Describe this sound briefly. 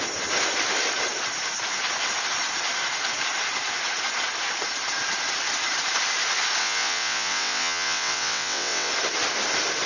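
Bandsaw running and cutting through a thick wooden slab: a steady hissing noise, its tone shifting abruptly a few times.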